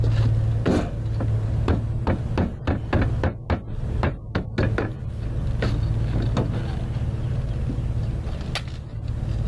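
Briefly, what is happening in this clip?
Hammer tapping a lead flashing skirt into shape over concrete roof tiles.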